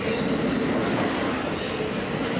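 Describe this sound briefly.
Amtrak Superliner bi-level passenger cars passing close by: a loud, steady rush of steel wheels rolling on rail, with high-pitched wheel squeals coming and going.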